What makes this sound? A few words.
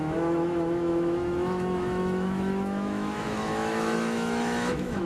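car engine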